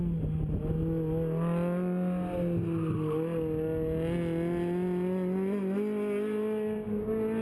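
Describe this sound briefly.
An autocross car's engine running hard through a coned course, its pitch repeatedly climbing under acceleration and falling as it lifts and brakes for the turns.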